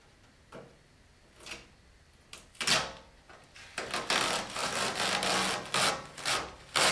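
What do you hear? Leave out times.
Green painter's masking tape being pulled off a painted steel tailgate in a run of loud ripping strokes, preceded by a few sharp knocks.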